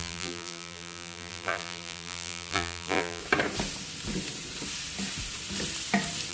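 Julienned carrots sizzling in hot oil in a wok as they are tipped in and stirred, with a wooden spoon scraping and knocking against the pan several times.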